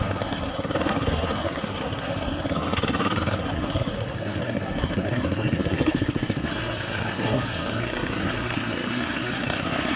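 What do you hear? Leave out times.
KTM 525 single-cylinder four-stroke dirt bike engine running at low revs, its pitch rising and falling as the bike picks its way up a rocky track, with occasional knocks from the wheels and suspension over loose rock.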